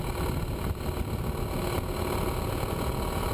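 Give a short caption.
Yamaha motorcycle engine running as the bike is ridden, with wind noise on the microphone.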